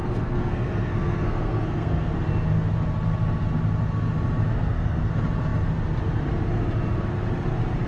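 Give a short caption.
JCB Fastrac tractor engine running steadily under load while the tractor drives and sprays, with a steady hum and whine.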